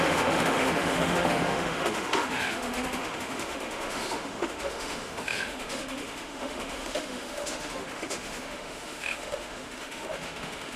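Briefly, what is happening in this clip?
Narrow-gauge diesel locomotive's engine running steadily at idle.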